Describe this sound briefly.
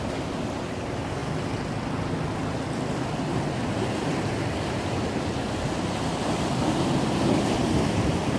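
Sea surf washing against a concrete tetrapod breakwater, a steady rush of waves with wind buffeting the microphone.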